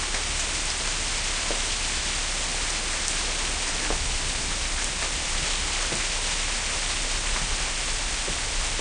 Rain-OC818
Recording of a light rain in a garden, with Nagra EMP preamp, Nagra VI recorder and Austrian Audio OC818 microphones in ORTF